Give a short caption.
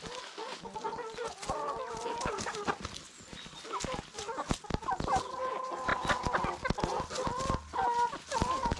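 Chickens clucking and calling throughout.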